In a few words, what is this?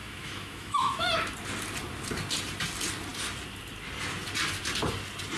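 puppy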